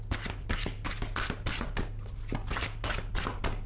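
A deck of tarot cards being shuffled by hand: a run of quick, crisp card slaps at about four or five a second.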